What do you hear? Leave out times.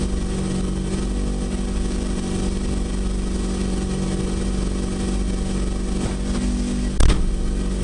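Nissan 100NX Turbo rally car's SR20DET turbocharged four-cylinder engine idling steadily, heard from inside the stripped cabin.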